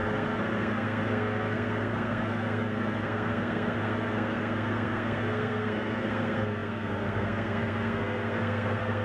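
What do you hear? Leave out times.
Light single-engine aircraft's piston engine and propeller droning steadily in cruise, heard from inside the cockpit.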